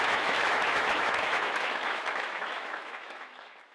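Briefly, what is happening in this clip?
An audience applauding, dense and steady.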